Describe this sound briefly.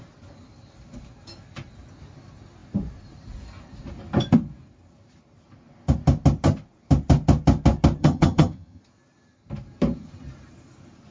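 Quick, even knocks of work at a boat cabin's cabinet door while a small latch is fitted: a few single knocks.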